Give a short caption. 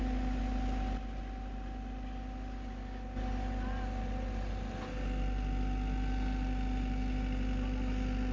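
Diesel engines of road-paving machinery running steadily.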